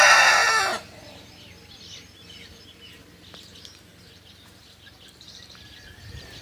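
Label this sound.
rooster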